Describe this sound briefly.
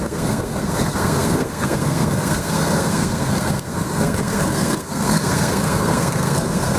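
B-24 Liberator's Pratt & Whitney R-1830 Twin Wasp radial engines running steadily at idle with the bomber standing still, a loud, even drone.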